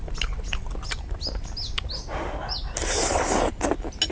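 Close-miked chewing of squid, with sharp wet mouth clicks throughout, and a bird giving three short falling chirps about one and a half seconds in. Around the middle comes a hiss of noise lasting about a second and a half.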